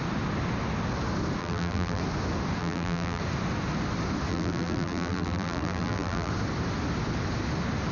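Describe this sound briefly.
Loud, steady rush of engine noise and airflow from a light aircraft in flight, picked up by a camera mounted on the airframe. It stays even throughout.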